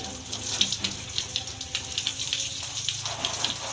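Water spraying and spattering against a truck's body from a washing sprayer, over a steady low hum.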